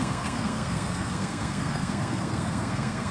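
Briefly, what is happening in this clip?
Steady low rumbling background noise.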